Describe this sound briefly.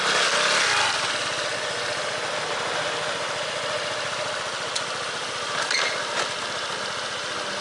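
Honda SH150 scooter's single-cylinder four-stroke engine and exhaust as it rides around.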